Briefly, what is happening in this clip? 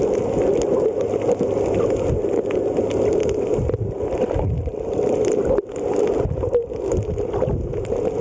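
Muffled underwater noise picked up by a submerged camera, a steady rushing sound with irregular low knocks and bumps.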